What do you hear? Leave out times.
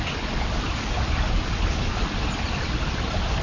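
Steady outdoor background noise, a low rumble that sits mostly at the bottom of the range.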